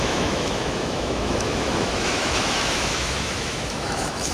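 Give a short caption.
Ocean surf washing against a rocky shore, with wind buffeting the microphone.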